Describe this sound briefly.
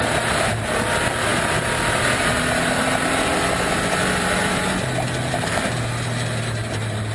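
Volvo estate banger car's engine running hard during a race, heard from inside the stripped-out cabin amid road and body rattle. The engine note drops and climbs again several times as the driver lifts off and accelerates.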